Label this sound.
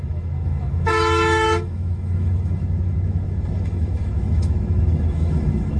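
bus horn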